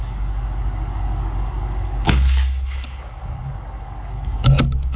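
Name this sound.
rifle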